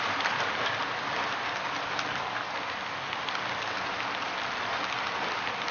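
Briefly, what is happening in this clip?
HO-scale model freight cars rolling past on the track: a steady rushing rattle of small wheels on the rails, with many faint irregular clicks.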